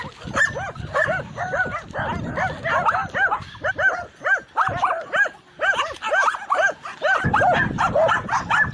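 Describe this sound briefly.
Many kennelled dogs barking together in a continuous, overlapping din.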